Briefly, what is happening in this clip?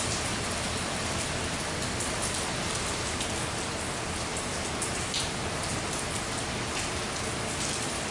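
Steady rain, with scattered raindrops ticking close by, over a low rumble.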